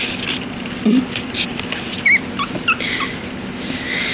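Pomeranian puppy whimpering in a few tiny high squeaks, with a short louder sound about a second in. Blanket rustling as the puppy is handled.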